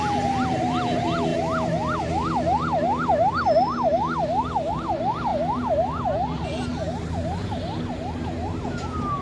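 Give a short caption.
Airport fire-rescue truck sirens.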